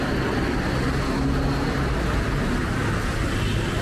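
City street traffic: a steady low rumble of cars and their engines driving past on the road.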